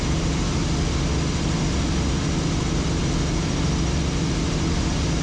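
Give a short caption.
Helicopter in flight: the steady, loud drone of its engine and rotor, unchanging throughout, with a few steady tones held within it.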